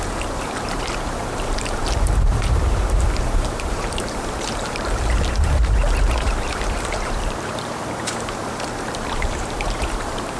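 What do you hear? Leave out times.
Wind buffeting the microphone in several gusts over a steady background hiss, with a few faint clicks and taps.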